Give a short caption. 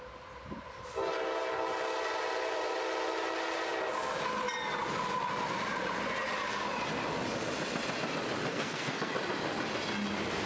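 A CSX double-stack intermodal freight train led by a GE AC6000CW locomotive.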